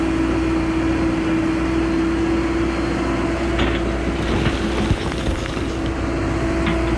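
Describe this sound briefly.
Cat 314E LCR excavator running under load, its engine and hydraulics making a steady drone with a constant tone, while short clanks and rattles come from the bucket and boom working in broken rock.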